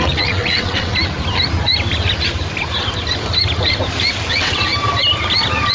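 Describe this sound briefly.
A group of ducklings peeping continuously, many short high chirps overlapping in quick succession, over a steady low rumble.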